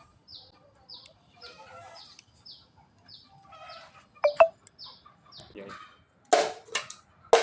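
A bird chirping over and over, a short falling chirp roughly every half second, over the first half or so. Sharp, louder knocks and rustling come a little after the middle and twice near the end.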